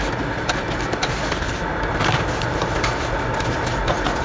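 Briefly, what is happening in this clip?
Brother Project Runway electric sewing machine stitching patches onto a leather vest, its needle ticking rapidly and growing louder in a few stretches.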